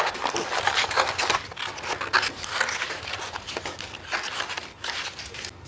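Scissors cutting out a shape from black card: a quick, irregular run of snips, with the card rustling as it is turned.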